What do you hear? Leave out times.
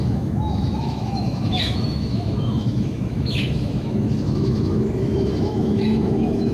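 Small birds chirping in the background.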